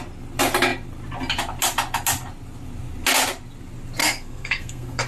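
Spoon knocking and clinking against a steel bowl as spice powder is measured in: a series of irregular sharp knocks, the loudest near the start and about three seconds in.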